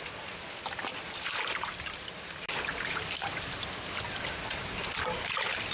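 Wet splashing and dribbling of water as slippery cleaned eels are handled in steel bowls, with many scattered small wet clicks and knocks. The sound changes abruptly about two and a half seconds in.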